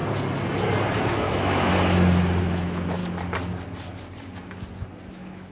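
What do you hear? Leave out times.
A motor vehicle passing by.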